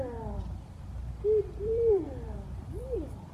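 A dog whining: a falling whine at the start, then several short whines about a second apart, each rising and falling in pitch.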